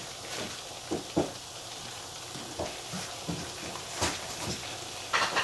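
Tomato sauce simmering in a pan beneath a heap of spaghetti: faint, irregular bubbling pops, with a short sputter near the end.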